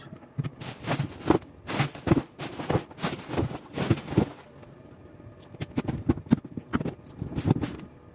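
Large clear plastic bag rustling and crinkling in irregular bursts as it is handled, along with a cardboard box being opened and worked, with a brief lull about four and a half seconds in.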